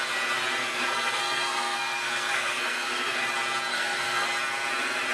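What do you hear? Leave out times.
Rotary polisher with a wool buffing pad running steadily at speed against black car paint, a constant motor whine over the hiss of the pad. This is the compound-cutting stage, taking out sanding scratches and swirl marks.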